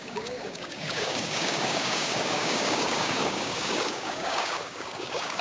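Small waves washing onto a sandy shore, mixed with wind blowing over the microphone: a steady, even rush of noise.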